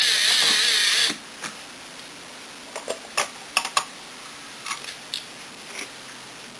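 A LEGO Power Functions electric motor whirring with a wavering pitch for about a second and a half, then stopping. Scattered light clicks of plastic LEGO parts follow as the model is handled.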